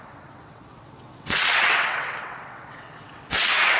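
Two shots from a Marlin Model 60 .22 LR semi-automatic rifle, about two seconds apart, each with a sharp crack that fades away over about a second. A faint metallic ring follows the second shot as the steel spinner target is hit.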